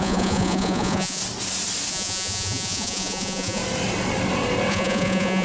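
Hankyu 8300-series electric train at a standstill with a steady low hum, a short loud hiss of air released from the brakes about one and a half seconds in, then the traction inverter's whine starting and rising in pitch near the end as the train begins to pull away.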